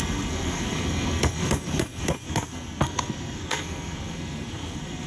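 Small hammer tapping on a socket to drive the pull-rod plate down onto the splined shaft of a replacement EGR valve actuator. About eight sharp metal taps come in quick succession, starting about a second in.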